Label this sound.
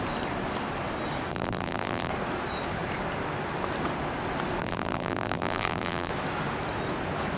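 outdoor ambience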